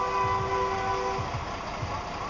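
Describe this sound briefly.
Car horn held down in three long blasts.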